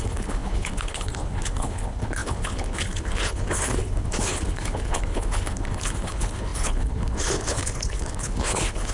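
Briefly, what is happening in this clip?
Close-miked eating of a whole spicy steamed chicken: pieces are torn apart with gloved hands, bitten and chewed, giving many short, irregular clicks throughout.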